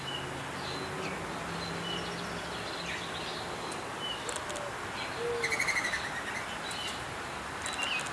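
American robin parents calling a nestling out of the nest: short high chirps every second or so, with a quick run of repeated notes about two-thirds of the way through. A faint steady low hum lies underneath.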